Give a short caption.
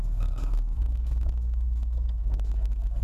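Car interior driving noise picked up by dashcams: low engine and road rumble.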